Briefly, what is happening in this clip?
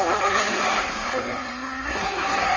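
Electric radio-controlled speedboat's motor whining at speed, over the hiss of spray from the hull.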